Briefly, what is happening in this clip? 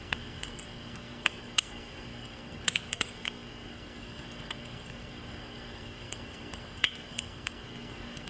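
Tee-pee stacked wood fire in a firepit, crackling with irregular sharp snaps and pops, a few much louder than the rest, over a steady hiss.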